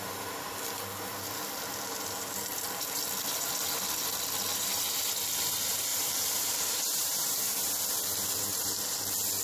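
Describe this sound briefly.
Butter melting and sizzling in a hot nonstick pan.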